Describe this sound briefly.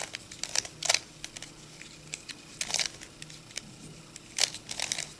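Plastic Rubik's Cube layers being turned quickly by hand: irregular runs of sharp clicks and clacks, with a few short pauses.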